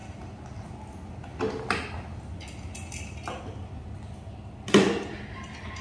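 A few light knocks and taps of plastic plates and the table while animals eat, the loudest about four and a half seconds in, over a faint low hum.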